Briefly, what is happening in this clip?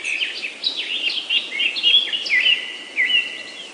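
Birdsong.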